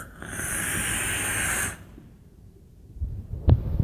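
A long draw through a vape atomizer on a mechanical mod: a steady airy hiss lasting about a second and a half. After a short pause there is a sharp click near the end.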